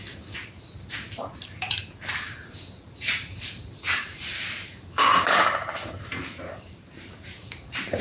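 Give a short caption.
Soaked split pigeon peas being tipped off a metal plate into a steel pan: a run of short, soft patters and slides as they drop in.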